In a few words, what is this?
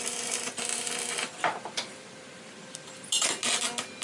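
welder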